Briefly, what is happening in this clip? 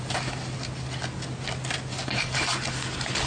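Worn paper dollar bills rustling and flicking as they are counted and sorted by hand: faint, irregular soft clicks and crinkles.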